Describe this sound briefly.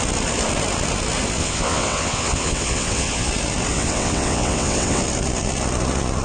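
Automatic MIG welding arc running along a container panel butt seam: a steady crackling hiss that holds an even level throughout.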